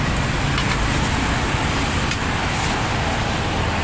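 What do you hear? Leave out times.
Steady roadside traffic noise with a low rumble, broken by a few sharp clicks and taps as metal skewers, tongs and plastic bags are handled at the stall.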